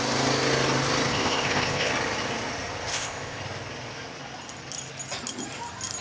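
A small engine going by swells to its loudest about half a second in and fades over the next two seconds, then a run of sharp crackling clicks fills the last few seconds.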